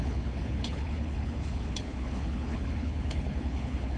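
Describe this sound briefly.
Steady low rumble of a moving passenger train heard from inside the coach.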